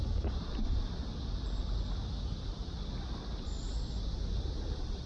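Wind rumbling and buffeting on the microphone over a steady high-pitched insect chorus, with a single short click about half a second in.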